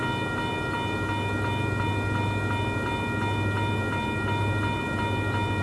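Railroad crossing bell ringing steadily while the signals flash. Under it is the low, steady hum of an approaching diesel locomotive, which grows stronger near the end.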